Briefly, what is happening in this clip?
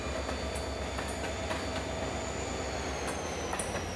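Buckingham Branch Railroad diesel road-switcher locomotive and two grain hopper cars passing slowly, with a steady low engine hum and wheels running on the rails.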